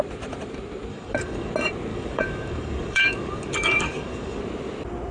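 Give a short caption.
Meat cleaver chopping eel on a round wooden chopping board.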